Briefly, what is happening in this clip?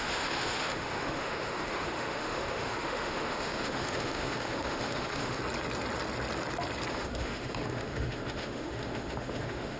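Chicken stewing in a pot, a steady hiss of sizzling and bubbling whose tone changes abruptly a few times. A few short sharp knocks.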